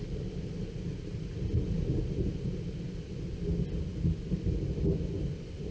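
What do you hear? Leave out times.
Thunder.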